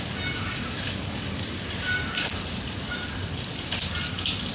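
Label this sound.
onion skin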